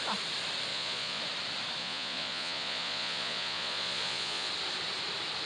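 Waterfall: a steady, even hiss of falling water.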